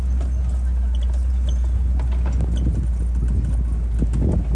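Safari tour truck driving over a rough track: a steady low engine and road rumble with frequent knocks and rattles. The rumble drops off near the end.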